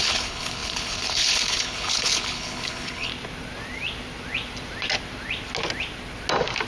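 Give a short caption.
A Brightleaf chopper knife chopping through thin, dry hardwood sticks on a wooden block.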